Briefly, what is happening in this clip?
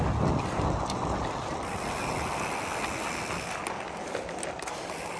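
Wind buffeting the microphone in irregular low gusts over a steady rushing noise.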